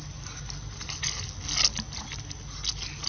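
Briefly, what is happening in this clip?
A young macaque making a few brief squeaky calls.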